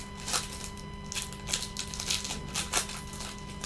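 Foil trading-card pack wrapper being torn open and crumpled in gloved hands: a string of short, irregular crinkles and crackles.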